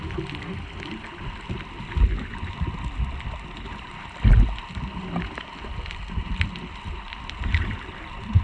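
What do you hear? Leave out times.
Underwater sound through a waterproof camera housing: a steady muffled water hiss broken by irregular low thumps and knocks, about half a dozen of them sharp.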